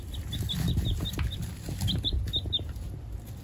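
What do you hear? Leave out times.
Month-old ISA Brown chicks peeping, soft high chirps in short runs, with light ticking and scratching in wood-shaving bedding.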